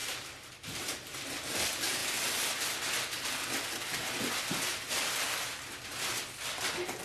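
Gift wrapping paper tearing and crinkling as it is pulled off a cardboard box, a continuous crackly rustle with a short lull about half a second in.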